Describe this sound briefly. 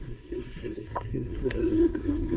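Muffled underwater sound picked up by a camera held below the surface while snorkeling: water swishing and gurgling in uneven surges over a low rumble.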